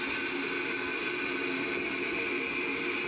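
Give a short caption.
Steam locomotive whistle.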